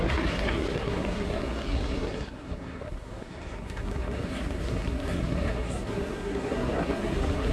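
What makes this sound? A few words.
wind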